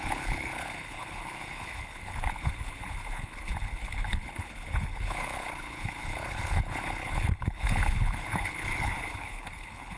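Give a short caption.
Yamaha WR450F's single-cylinder four-stroke engine running under changing throttle as the dirt bike is ridden, with frequent low thumps and occasional sharp knocks.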